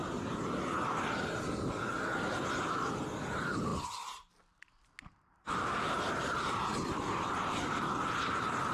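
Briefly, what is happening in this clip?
Propane weed torch burning at full blast, a loud steady rushing of the flame.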